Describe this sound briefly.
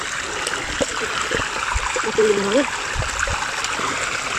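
Shallow creek water running steadily over a flat rock slab.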